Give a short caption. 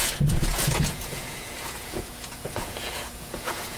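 Plastic shipping mailer and wrapping crinkling and rustling as they are handled and a cap is pulled out, with many sharp crackles.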